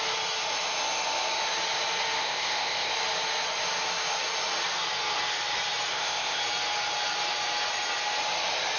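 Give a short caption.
Sliding miter saw with its blade running, making a shallow cut into half-inch aluminum plate: a loud, steady motor whine mixed with the blade cutting the metal.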